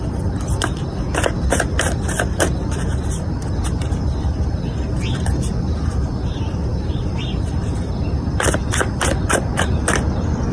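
Tarot cards being shuffled by hand, heard as two runs of short crisp clicks and flicks, the first about a second in and the second, quicker one of about six clicks near the end.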